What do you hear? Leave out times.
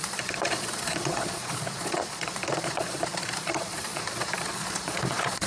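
Irregular clicks, knocks and light rattles of plastic-coated steel pipes and their joint fittings being handled and fitted up to a car's ceiling grab handles.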